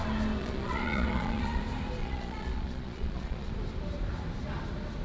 Sec., Beitou Rd., Beitou Dist., Taipei City - MRT train sounds
under the track, MRT train sounds
Please turn up the volume a little. Binaural recordings, Sony PCM D100+ Soundman OKM II